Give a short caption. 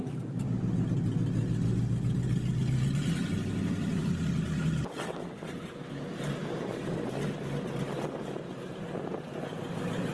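Dodge D100 pickup's engine running, its note rising and falling.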